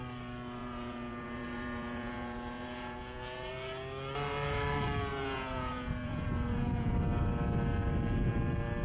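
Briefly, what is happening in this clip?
Propeller of a radio-controlled model airplane droning overhead, its pitch falling and rising several times as the plane manoeuvres.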